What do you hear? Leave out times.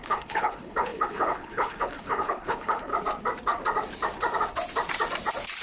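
Glue stick rubbed back and forth over paper.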